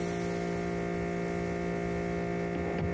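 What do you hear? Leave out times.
Electric pressure washer running with a steady hum while its wand sprays water onto a car, the spray hissing.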